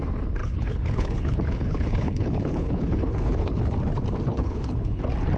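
Vitus Sommet mountain bike descending a dirt trail at speed: steady wind rush and rumble over the microphone, tyres rolling over the dirt, and a stream of small rattles and knocks from the bike.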